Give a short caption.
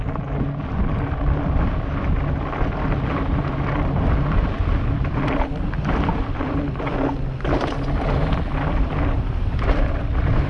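Mountain bike descending a loose, stony gravel trail, heard from a helmet camera: wind rushing over the microphone and tyres rolling over stones.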